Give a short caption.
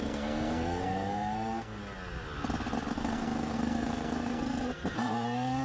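TM SMR 125 two-stroke supermoto with an aftermarket HGS exhaust, ridden hard: it revs up through the gears in a series of rising steps with quick upshifts, and the revs fall away a few times as it slows for bends. Wind noise runs under the engine.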